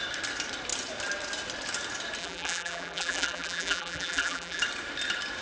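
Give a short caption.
Hammers striking hot steel on several blacksmiths' anvils: a fast, irregular run of overlapping clanging blows, with the anvils ringing.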